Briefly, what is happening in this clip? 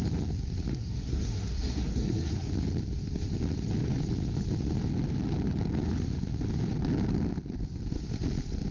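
Car engines and exhausts running loudly and steadily.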